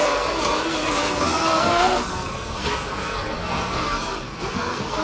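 Electric RC speedboats' brushless motors whining at speed across the water. The pitch wanders with the throttle, and the whine falls away about two seconds in.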